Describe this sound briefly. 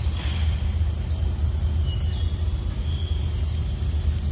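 A steady, high-pitched chorus of insects buzzing outdoors, over a low steady rumble.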